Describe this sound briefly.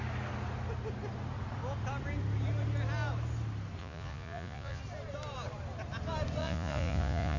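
Cars crawling past close by one after another at walking pace, their engines running low with a steady hum.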